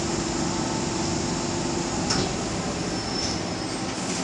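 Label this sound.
subway train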